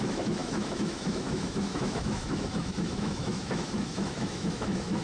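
Steam-hauled passenger train running, heard from an open carriage window: the coaches' wheels rumble and clatter over the rail joints and pointwork in a steady, loud din.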